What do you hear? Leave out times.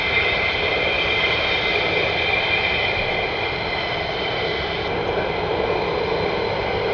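F-15 jet engines running on the ground, a steady jet noise with a constant high-pitched turbine whine.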